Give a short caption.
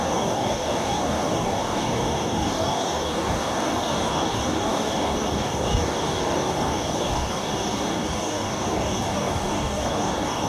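Freight train cars rolling on the rails.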